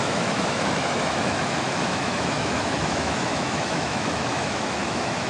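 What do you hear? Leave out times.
Steady rush of a rocky mountain stream tumbling over boulders.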